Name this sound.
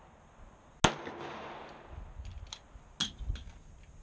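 pistol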